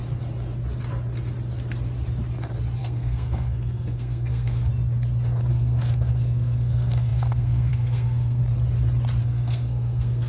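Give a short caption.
A steady low hum that slowly grows louder, with scattered light clicks and scratches of puppies' paws scrabbling on a plastic-covered pen floor.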